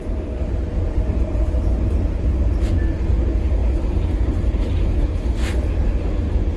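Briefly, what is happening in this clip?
Passenger train in motion: a steady low rumble of running on the rails, with a few faint clicks.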